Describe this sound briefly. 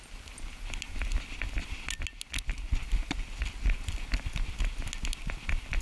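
A giant schnauzer running over dry leaf litter, heard from a camera strapped to its chest: irregular thuds and crunching clicks of paws, with a low rumble from the harness and wind on the microphone.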